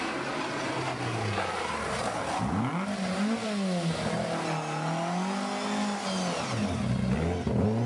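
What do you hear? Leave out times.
Rally car engine revving hard, its pitch rising and falling repeatedly as it is driven through the gears.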